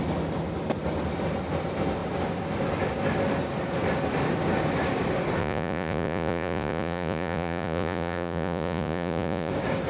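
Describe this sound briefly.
Passenger train cars rolling over a steel railroad bridge: a steady, loud rumble of wheels on rail.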